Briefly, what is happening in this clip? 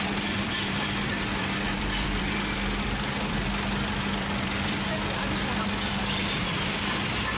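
Vegetable bowl cutter running steadily, its motor humming while the blades chop green vegetables in the spinning stainless-steel bowl, with scattered small ticks.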